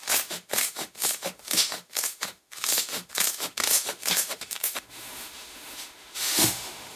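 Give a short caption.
Crunchy bead-filled slime being squeezed and pulled by hands, giving dense bursts of crackling.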